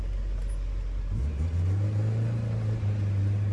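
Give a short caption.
Tofaş car engine and exhaust heard from inside the cabin while driving.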